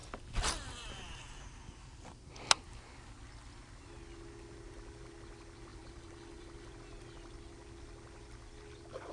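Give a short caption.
A cast with a baitcasting rod and reel: a click, the swish of the rod.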